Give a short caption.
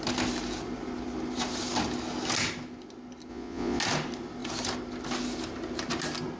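Plastic clicks and knocks from the front cover and C-EXV47 drum units of a Canon imageRUNNER ADVANCE C250i copier being handled, a drum unit pulled out and slid back into its slot. The clicks come irregularly, a dozen or more sharp ones, over the copier's steady low hum.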